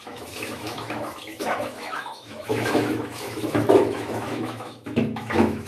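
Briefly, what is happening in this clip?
Water splashing and sloshing as a wet cat is washed by hand at a tub of water.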